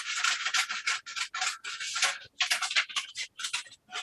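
Scissors cutting through paper: a quick, irregular run of short snips as paper leaf shapes are cut out of a printed sheet.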